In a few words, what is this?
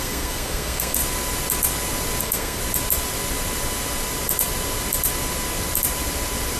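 computer mouse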